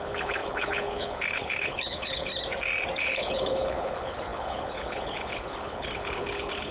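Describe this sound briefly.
Frogs calling in rattling bursts, in two spells with a quieter stretch between, over a steady outdoor background.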